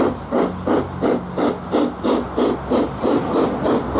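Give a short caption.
Steam locomotive No. 53808, a Somerset & Dorset 7F 2-8-0, drawing closer with a steady run of sharp exhaust beats.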